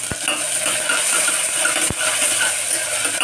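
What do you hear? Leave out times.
Chopped onions sizzling in hot oil in a pressure cooker.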